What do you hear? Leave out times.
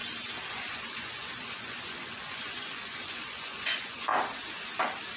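Marinated chicken frying in a pan of sautéed onion, tomato and masala, a steady sizzle.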